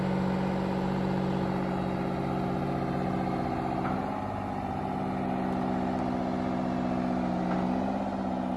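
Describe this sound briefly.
The Earthquake four-wheel-drive tractor's big diesel engine running steadily as it moves.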